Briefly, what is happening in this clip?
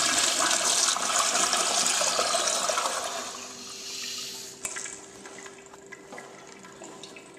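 Crane toilet flushing.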